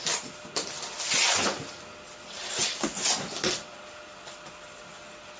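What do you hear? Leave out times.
Velcro hook-and-loop straps on an Acerbis Gorilla motocross knee pad being peeled apart by hand.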